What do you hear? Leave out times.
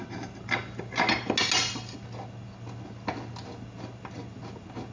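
Ratchet wrench tightening a rotary mower's blade bolt.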